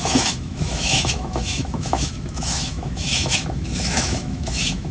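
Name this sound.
spatula stirring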